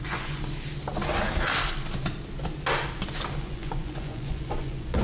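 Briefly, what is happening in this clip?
Sketchbook pages being turned by hand.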